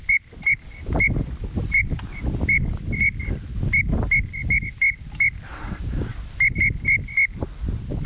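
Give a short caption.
Short, clipped whistle notes of a duck whistle call, many quick pips at one steady pitch in irregular runs, over wind rumbling on the microphone.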